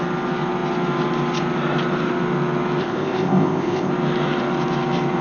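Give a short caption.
A steady machine hum made of several even tones, with a few faint taps.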